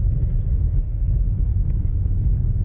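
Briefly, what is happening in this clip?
Car driving on a rough, unpaved road: a loud, steady low rumble.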